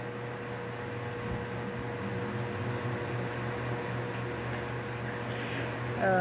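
A steady mechanical hum with an even hiss behind it, unchanging throughout. A short voice sound breaks in near the end.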